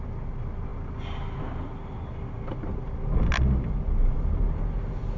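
Steady low road and engine rumble of a vehicle, as heard by a dashcam, with one sharp bang a little past halfway through, followed by a heavier low rumble for a second or two.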